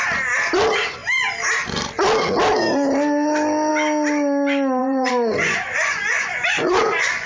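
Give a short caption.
Eight-month-old Bouvier des Flandres puppy howling.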